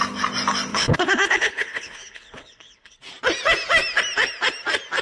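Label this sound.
laughter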